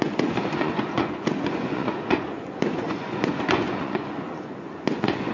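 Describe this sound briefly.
Japanese aerial firework shells bursting in quick succession.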